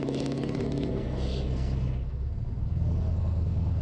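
Scania S650's V8 diesel running under way, a loud exhaust note with road and tyre noise as the truck drives past. About two seconds in, this gives way to a steady low engine drone heard from inside the cab.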